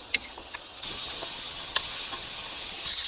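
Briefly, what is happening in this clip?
Metal skewers of sturgeon steaks being set down on a charcoal grill, clinking sharply many times, over a steady sizzling hiss from the hot coals.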